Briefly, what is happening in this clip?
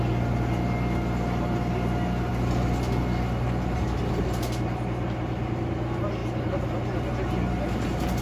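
Six-cylinder Gardner diesel engine of a 1982 Bristol RELL6G single-deck bus, heard from inside the saloon while the bus is under way.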